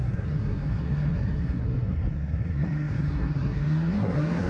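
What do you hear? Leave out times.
Snowmobile engine running under load through deep snow.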